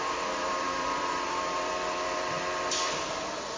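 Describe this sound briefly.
Semi-automatic granite polishing machine running, its spinning abrasive head grinding a wet black granite slab with a steady motor whine and hiss.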